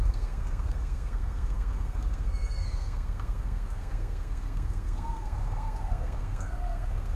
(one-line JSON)
{"title": "Friedhof Columbiadamm, Berlin - midnight ambience /w owl, dripping water and distant party", "date": "2020-06-18", "description": "midnight at the cemetery Friedhof Columbiadamm, an teenage owl (Asio otus, Waldohreule) is calling, water dripping from a leaking tap, sounds of a remote party in Hasenheide park, the always present city drone\n(Sony PCM D50, Primo EM172)", "latitude": "52.48", "longitude": "13.41", "altitude": "50", "timezone": "Europe/Berlin"}